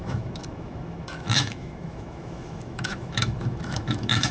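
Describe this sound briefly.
Small brass screws clicking against the metal-rimmed Dacron filter and the aluminium valve body of a 727/904 automatic transmission as they are set and threaded in by hand: scattered light metallic clicks.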